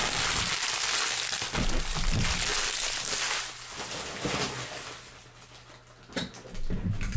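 Crinkly packaging being crumpled and handled, dense crackling for the first few seconds, then dying down to a few light taps and clicks near the end.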